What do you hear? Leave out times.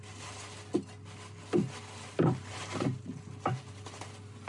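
Handling noise from unpacking and assembling a stereo microscope: plastic wrapping rustling and parts knocked and set down on a table, with several sharp knocks, over a steady low hum.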